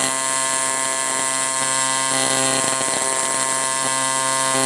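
AC TIG welding arc on cast aluminum, buzzing steadily while filler alloy is fed into the puddle.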